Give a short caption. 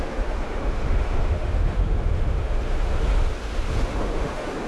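Surf washing against a rock jetty, a steady rushing of waves, with wind buffeting the microphone in a heavy low rumble.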